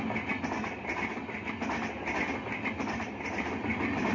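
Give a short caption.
Passenger train coaches rolling past close by: a steady rumble of steel wheels on the rails, with a continual run of clicks and clatter as the wheels cross the rail joints.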